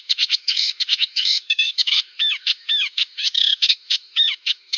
Vers le Lac, Pollieu, France - printemps dans le Bugey
Rouserolle effarvate
Tascam DAP-1 Micro Télingua, Samplitude 5.1